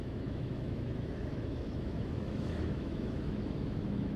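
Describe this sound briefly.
Steady wind rush over the microphone with a motorcycle engine running underneath, as the motorcycle rides along at a constant pace.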